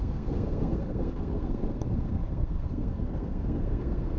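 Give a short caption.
Royal Enfield Himalayan's 411 cc single-cylinder engine running steadily as the bike rides along.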